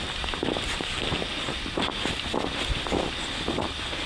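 Footsteps of a hiker walking on a packed-snow trail, roughly two steps a second, each step a short crunch in the snow.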